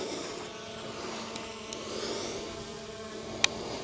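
RUKO F11GIM2 quadcopter drone hovering high overhead: a faint, steady propeller buzz with a slowly wavering high whine. One sharp click comes about three and a half seconds in.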